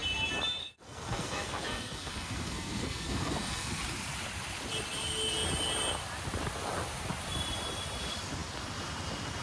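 Scooter riding through a flooded street: a steady rush of water churned under the tyres, with wind on the microphone and the hum of traffic. The sound drops out briefly about half a second in.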